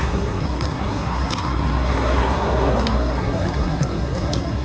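Road vehicle noise: a steady low engine rumble that swells as a vehicle passes about two to three seconds in, with a few light clicks.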